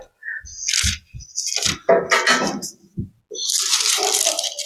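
Bible pages being turned and rustled while looking for a passage: a series of short, irregular rustles with a few small knocks.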